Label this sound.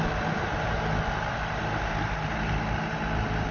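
tractor engine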